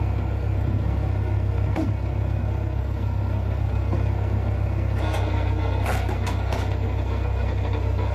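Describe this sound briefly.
Engine driving a vertical hydraulic log splitter runs steadily throughout, with a higher hydraulic whine that comes and goes in three stretches as the ram works. Sharp knocks and cracks sound now and then as logs split and the pieces are handled.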